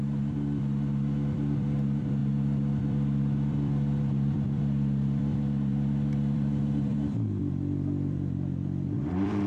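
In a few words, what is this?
rally car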